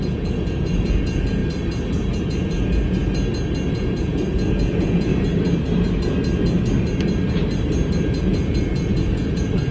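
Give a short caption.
Freight train cars rolling past at a road crossing: a steady low rumble with a few brief clacks, heard from inside a stopped car.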